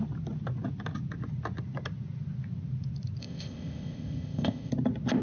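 Light clicks and ticks of a screwdriver driving screws into the clear plastic top cover of a Gaggia Brera's bean hopper, with a few louder knocks near the end.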